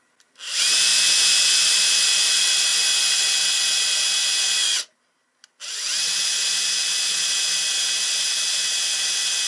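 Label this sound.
cordless drill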